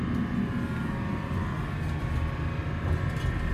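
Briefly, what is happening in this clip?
Steady low rumble and hum inside a hotel elevator car.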